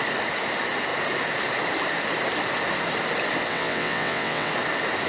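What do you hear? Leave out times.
Crickets trilling steadily over the even rush of a creek.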